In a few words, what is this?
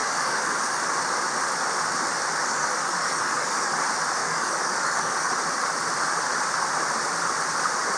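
ambience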